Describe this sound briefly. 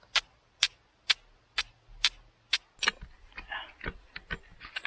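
Steel fire striker scraped down against a hand-held flint.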